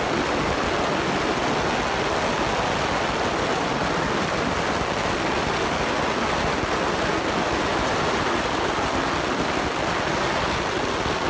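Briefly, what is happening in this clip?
Long strings of firecrackers going off in a continuous dense crackle.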